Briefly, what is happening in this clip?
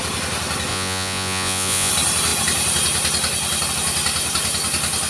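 Sawmill running while a log is fed through the saw: a steady machine drone under a high hiss from the blade cutting wood.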